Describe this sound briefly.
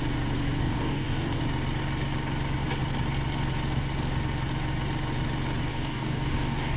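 Mitsubishi Colt 1.1i's three-cylinder engine idling steadily, heard from under the car at the exhaust pipe. The newly clamped center pipe joints are sealed, with no audible exhaust leak.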